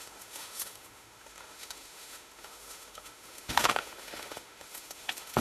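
A person shifting about in a cramped, cluttered space: faint light clicks, then two short scuffing rustles, one about three and a half seconds in and one near the end.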